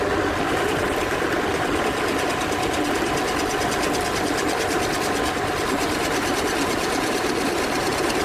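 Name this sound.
drill press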